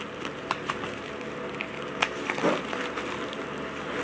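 Scissors cutting and plastic bubble wrap crinkling as a wrapped package is opened, with a few sharp clicks spread through.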